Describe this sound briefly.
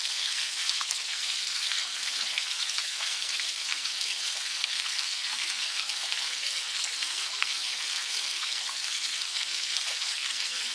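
Water mill's small horizontal water wheel turning under a jet of water: the jet strikes the paddles and sprays into the channel below with a steady, hissing splash.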